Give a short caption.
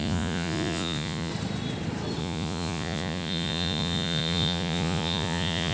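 Busy street traffic.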